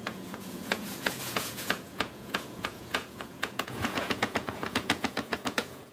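Kitchen knife chopping peeled garlic cloves on a plastic cutting board: faint, sharp taps of the blade on the board, about three a second, quickening about four seconds in as the garlic is minced finely.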